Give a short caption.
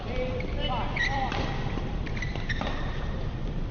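Badminton rally: several sharp racket strikes on the shuttlecock.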